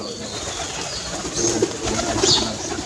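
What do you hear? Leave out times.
Feral pigeons cooing: several low coos spaced out over a soft background.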